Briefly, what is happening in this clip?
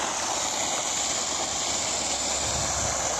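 Sulphur-water fountain jet splashing into its stone basin, a steady rush of falling water.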